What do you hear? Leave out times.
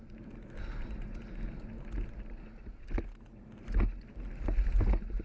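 Mountain bike riding fast down a dry dirt trail: a steady rumble and crunch of the tyres on packed dirt.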